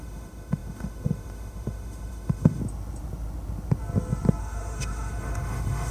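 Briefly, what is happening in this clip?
Diesel freight locomotive approaching a grade crossing, its rumble growing.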